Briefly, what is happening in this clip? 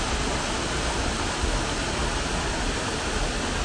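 Steady rushing hiss of a tall waterfall pouring down a gorge, even and unbroken.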